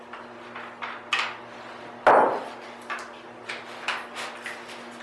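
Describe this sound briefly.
A 3/16-inch Allen key starting the action screws of a rifle action into an aluminium AICS chassis: a run of small, irregular metal clicks as the key is turned and reset in the screw heads.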